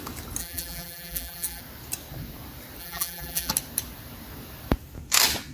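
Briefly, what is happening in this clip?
Metallic clicks and clacks of a firearm's action being worked by hand.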